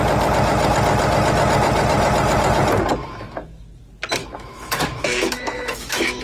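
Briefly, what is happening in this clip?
Computerized sewing machine stitching a seam: after a few light clicks.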